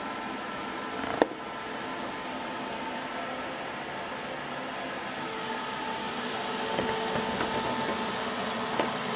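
Steady hum of a Hitbox Multimig 200 Syn inverter MIG welder's cooling fan, with a few steady tones in it, growing a little louder in the second half. A single sharp click comes about a second in.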